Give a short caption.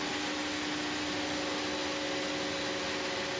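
Plastic pipe extrusion line running: a loud, steady whirr of the extruder's motors and blowers, with a few steady hum tones.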